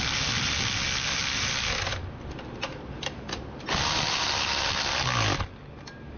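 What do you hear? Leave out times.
Ratchet wrench clicking in quick runs while a nut on the transmission shift linkage is run down.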